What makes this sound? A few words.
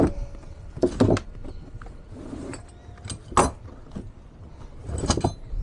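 hand tools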